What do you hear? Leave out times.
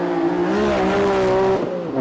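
E46 BMW M3's straight-six engine revving hard through the gears at racing pace, its pitch climbing and falling again and again as it shifts and brakes.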